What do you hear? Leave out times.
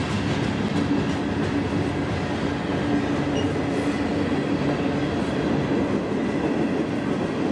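Freight cars of a CN freight train rolling past on the near track: a loud, steady rumble of steel wheels on rail.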